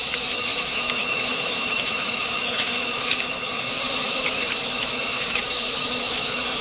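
Dense, steady buzzing of a swarm of locusts, the whir of many wings, with a few faint high steady tones running through it.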